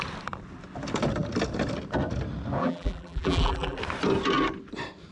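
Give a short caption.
Handling noise in a fishing kayak: a run of clicks, knocks and clatter as a caught largemouth bass is lifted and laid on a plastic measuring board.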